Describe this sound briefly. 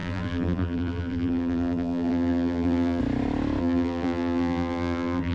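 Honda CRF250 trail motorcycle's single-cylinder four-stroke engine running under way on a dirt track, heard close from on the bike. The engine note rises and falls with the throttle.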